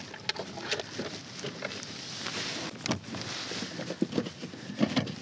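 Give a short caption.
Scattered clicks and knocks of gear being handled on a plastic fishing kayak, over a steady wash of water against the hull.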